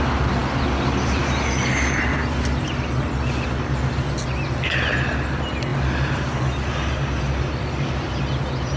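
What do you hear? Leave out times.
Early-morning outdoor ambience: a steady low hum under a faint hiss.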